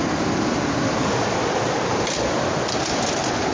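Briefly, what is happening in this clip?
Fast-flowing mountain river rushing steadily.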